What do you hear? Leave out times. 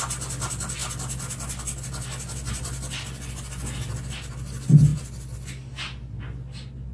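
A pen-like drawing tool rubbing and scratching on paper in quick, short strokes, working charcoal shading.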